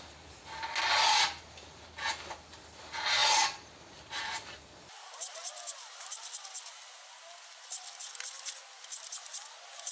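Hand-turned valve seat cutter scraping the cast iron of a flathead engine block as it recuts an exhaust valve seat pocket, in a few rasping strokes, two of them loud. About halfway through, a run of short, sharp clicks in small clusters follows.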